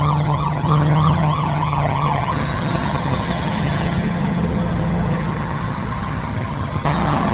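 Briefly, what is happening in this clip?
Sports-car engines revving and accelerating in city traffic.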